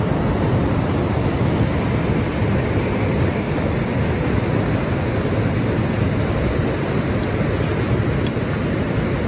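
Rocky creek and small waterfall rushing: a steady, even noise of water running over stones.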